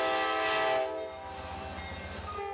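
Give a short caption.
Amtrak P42DC diesel locomotive's multi-chime air horn blowing the grade-crossing signal.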